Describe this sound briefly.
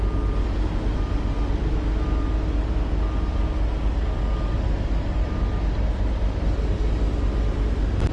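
Heavy diesel engines of a CAT AP655F asphalt paver and a dump truck running steadily while the raised dump box feeds asphalt into the paver, a loud, even, low rumble.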